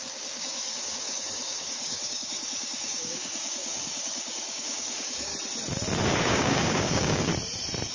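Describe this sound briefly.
Belt-driven double-piston air compressor with a 1 hp single-phase motor running.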